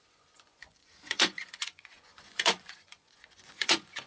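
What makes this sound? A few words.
caulking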